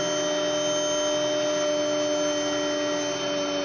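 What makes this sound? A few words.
CNC router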